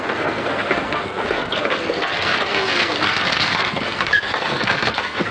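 Hoofbeats of a stagecoach's horse team and the rumble of its wheels on a dirt street as the coach drives up and pulls in: a dense, continuous clatter.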